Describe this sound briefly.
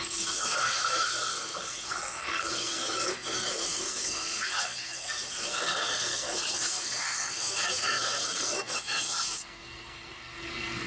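Belt sander grinding a steel blade: a loud, even abrasive hiss in two long passes while the blade is pressed to the belt.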